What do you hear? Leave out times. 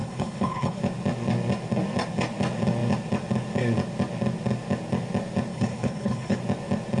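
Ghost box radio sweep played through a karaoke machine's speaker.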